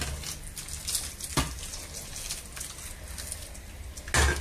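Stock poured from a small saucepan into a metal roasting tray of potatoes and pork, heard as a faint trickle and splash. There is a sharp knock a little before the end.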